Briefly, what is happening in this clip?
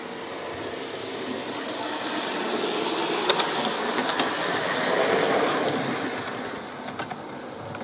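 Hornby OO gauge model Duchess class steam locomotive running round a layout.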